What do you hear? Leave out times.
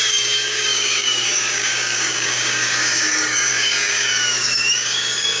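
Table saw ripping a long wooden board fed by hand along the fence: a steady blade whine over the noise of the cut.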